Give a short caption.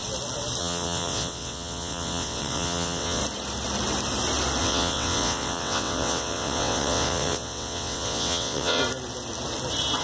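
Chopped onions, tomato and spices sizzling in oil on a flat griddle.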